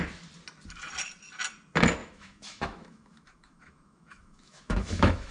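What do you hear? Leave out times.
Long bolts and metal vacuum-pump parts being handled and set down: sharp knocks and clinks.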